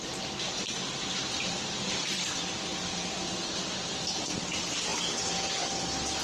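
Steady rush of running water inside a house during flooding, with scattered drips and splashes.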